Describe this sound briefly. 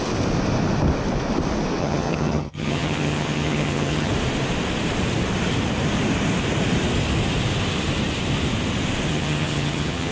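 Rushing whitewater of a river rapid, heard close up from a kayak running it, with wind noise on the microphone.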